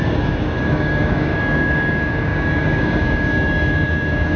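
Jet airliner cabin noise in flight: a steady roar of engines and rushing air heard from inside the cabin, with a thin steady high whine over it.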